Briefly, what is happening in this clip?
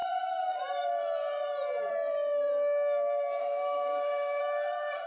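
Conch shells (shankha) blown together in long, steady notes at slightly different pitches that overlap. Each note sags downward as it ends and a new one starts; they are the conch blasts sounded for an auspicious Hindu ritual.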